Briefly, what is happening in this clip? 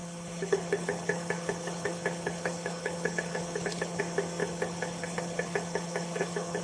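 Vibration platform test machine running with a steady hum.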